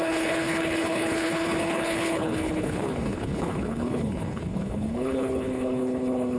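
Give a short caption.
2005 Yamaha R1's inline-four engine at race pace, heard from an onboard camera on the bike.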